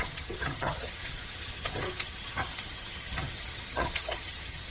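Sliced onions, green chillies and curry leaves frying in oil in a pan with a faint, steady sizzle, as ground spices go in. A spoon scrapes and taps against the pan every so often while it is stirred.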